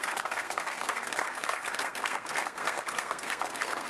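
Audience applauding: many people clapping at once in steady, dense applause.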